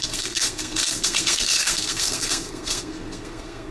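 Stack of 2015-16 Panini Excalibur basketball trading cards being flipped and slid against one another by hand: a dry rustle of card stock, busiest in the first two seconds and thinning out after.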